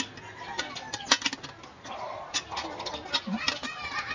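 A series of sharp, irregular clicks and knocks from a gas cooker's black grill pan as it is handled and turned over.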